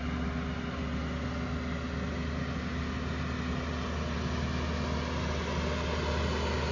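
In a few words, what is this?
skid steer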